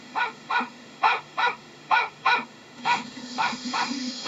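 A dog barking over and over in short barks, mostly in pairs, about two barks a second.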